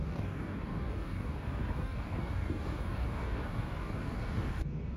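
1998 Chevrolet Corsa Wind driving at road speed, heard from inside the cabin: a steady low rumble of engine and tyres with wind noise. The upper hiss cuts off abruptly near the end while the rumble goes on.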